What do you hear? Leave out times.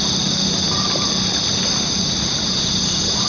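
Steady outdoor chorus of insects, several unbroken high buzzing tones at once.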